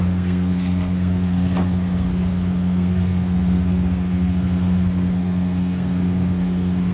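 Steady low mechanical hum of a kitchen machine or fan running, with a few faint knocks in the first two seconds and near the end.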